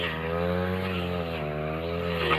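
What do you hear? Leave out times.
Backpack two-stroke brush cutter running under load as it cuts grass.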